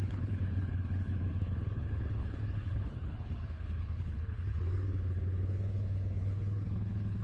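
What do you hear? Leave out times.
ATV (quad) engine running at a steady riding pace.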